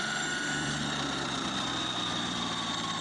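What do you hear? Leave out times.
Large radio-controlled scale model of a Boeing 234 tandem-rotor helicopter: its drive whine and rotor noise run steadily as it settles onto the ground.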